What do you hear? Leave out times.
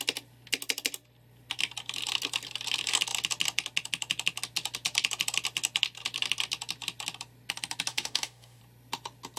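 Fast typing on a Corsair K63 mechanical keyboard with Cherry MX Red linear switches: a rapid, dense stream of key clacks, broken by a few short pauses.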